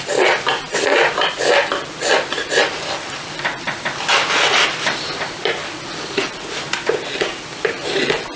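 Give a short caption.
Yakut knife cutting shavings from a green birch mug blank.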